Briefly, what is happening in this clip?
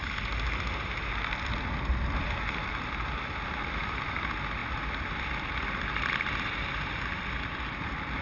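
Freefall wind rushing over a body-worn camera's microphone.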